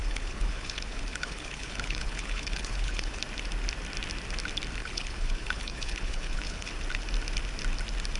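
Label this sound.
rain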